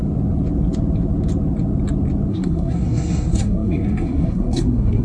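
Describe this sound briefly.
A person chewing a mouthful of soft, chilled Oreo cookie with vanilla buttercream frosting, with scattered small mouth clicks over a steady low hum.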